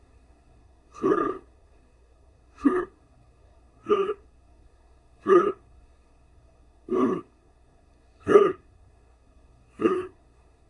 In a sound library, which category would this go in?
Sound effects > Human sounds and actions